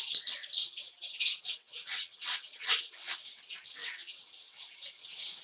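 Butter melting in hot refined oil in a wok, sizzling with a dense run of small, irregular crackles and pops.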